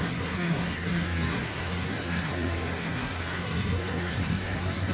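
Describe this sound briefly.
Cable car machinery running in its station.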